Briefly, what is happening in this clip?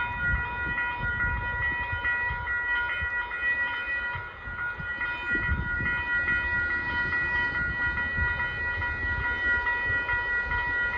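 Railroad crossing warning bell ringing steadily while the gates are down, over a low rumble.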